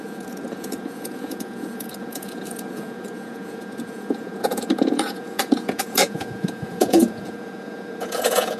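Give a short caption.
Scattered knocks and clicks of a knife and a root vegetable on a wooden cutting board.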